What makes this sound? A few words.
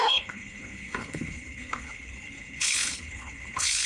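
toy motor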